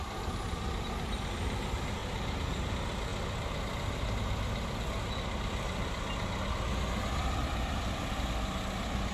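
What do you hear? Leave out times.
Small Caterpillar crawler bulldozer's diesel engine running steadily as the dozer pushes soil, its engine note shifting slightly from time to time.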